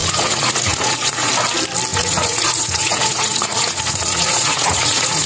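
Flour-coated chicken intestines (isaw) deep-frying in hot oil in a wok: a steady, dense sizzle with many small crackles as the oil bubbles around them.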